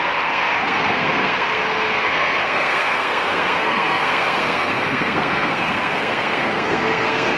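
Boeing 757-200's twin Rolls-Royce RB211 turbofan engines at takeoff thrust: a steady, loud jet noise as the airliner runs down the runway and lifts off.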